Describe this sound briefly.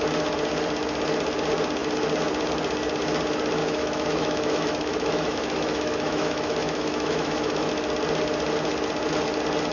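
Film projector running steadily: an even, fast mechanical chatter from the film transport over a constant hum.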